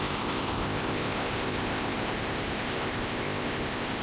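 Loud, steady rush of churning whitewater in the Zambezi River's Boiling Pot below Victoria Falls.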